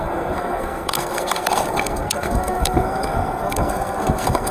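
Riding noise from a 1000 W electric bike on a tarmac path: a steady rumble of wind and tyres with a faint steady hum, and scattered sharp rattling clicks from the bike over the surface.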